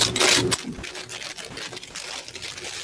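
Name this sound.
plastic bag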